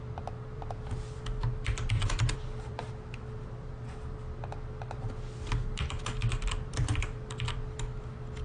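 Typing on a computer keyboard: short bursts of key clicks with pauses between them, about two seconds in, again around six to seven seconds in, and near the end.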